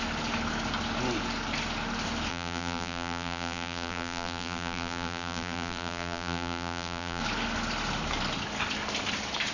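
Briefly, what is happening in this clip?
Skid-steer loader engine revving up and down as it works the stump.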